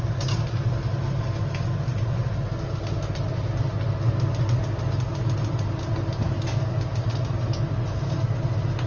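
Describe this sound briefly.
Steady low rumble and hum of a gas stovetop burner with kitchen fan noise as a whole fish grills on a wire rack, with a few faint scattered crackles.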